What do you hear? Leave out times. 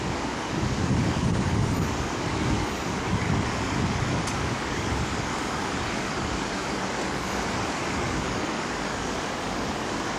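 Steady road traffic on a busy city street, cars and taxis running past.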